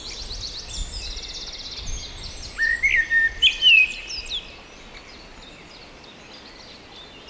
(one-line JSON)
{"title": "Dartington, Devon, UK - soundcamp2015dartington river blackbird one", "date": "2015-05-03 07:37:00", "latitude": "50.46", "longitude": "-3.68", "altitude": "7", "timezone": "Europe/London"}